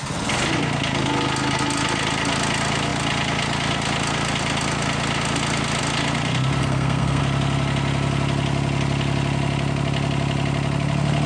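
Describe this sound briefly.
John Deere 332's 16 hp Yanmar three-cylinder diesel starting at once and running, a test start right after a new fuel filter and bleeding the fuel system.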